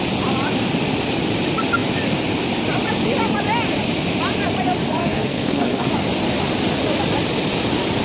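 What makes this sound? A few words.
river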